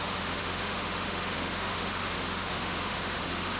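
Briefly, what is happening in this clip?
Briggs & Stratton 650-series single-cylinder four-stroke push-mower engine running steadily, having started on the first pull of the starter cord.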